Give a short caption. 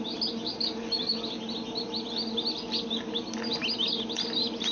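Baby chick peeping: a rapid, unbroken run of short, high chirps, each dropping in pitch, over a steady low hum.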